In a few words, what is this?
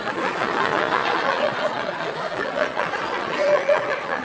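audience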